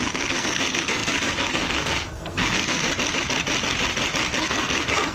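Pneumatic impact wrench hammering on the top nut of a front strut held in a spring compressor, running in two long bursts with a short pause about two seconds in, then stopping a little after five seconds in. A couple of knocks follow near the end.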